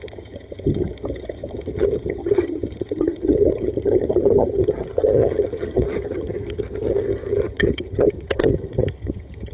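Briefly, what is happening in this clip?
Underwater noise on a night spearfishing dive: a muffled water hiss with scattered clicks.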